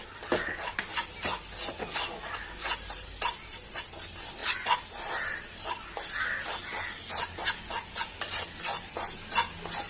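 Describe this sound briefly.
Wooden spatula scraping and stirring dry ragi flour and semolina around a nonstick pan while they roast: quick, repeated faint scraping strokes.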